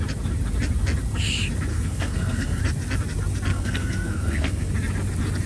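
A large flock of domestic ducks quacking and chattering, many short calls overlapping, over a steady low rumble.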